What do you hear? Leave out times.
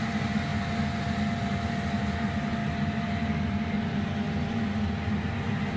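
Portable gas-fired hot-air heater (heater cannon) running steadily.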